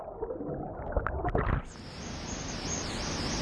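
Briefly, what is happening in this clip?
Waterfall pouring into a rock pool at close range, a dense steady rush, with water splashing straight onto the camera. The rush turns muffled several times.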